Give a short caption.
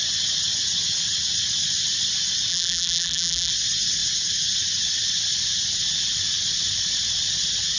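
Steady, high-pitched insect chorus with a fast, even pulsing, over a low rumble.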